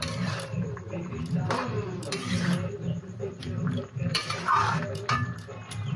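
A metal spatula scraping and clinking against a metal kadai as pumpkin leaves are stirred in it. There are several strokes, the loudest about four and a half seconds in, over a steady low hum.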